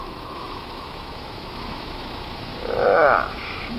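A 2014 Yamaha Zuma 50F scooter rolling with its engine stalled from running out of gas: only a quiet, steady wind and road noise, with no engine running. A brief pitched sound with a wavering pitch comes about three seconds in.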